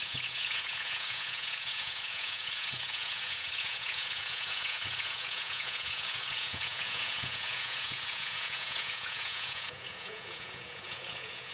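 Marinated boneless chicken pieces frying in hot oil in a frying pan: a steady loud sizzle, with a few soft knocks as the pieces are stirred with a metal spoon. The sizzle drops suddenly to a quieter level about nine and a half seconds in.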